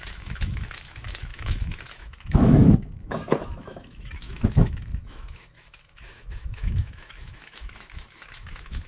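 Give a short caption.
Aerosol spray-paint can hissing in long sprays.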